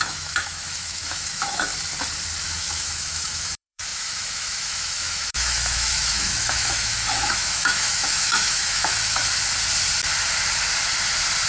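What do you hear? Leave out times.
Chopped onions frying in hot oil in a non-stick kadai, sizzling steadily, with a spatula clicking and scraping against the pan as they are stirred.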